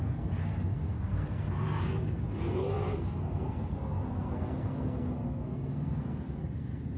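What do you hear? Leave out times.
Street stock race car engines running around a dirt oval, several cars droning at once, with louder spells as cars come by.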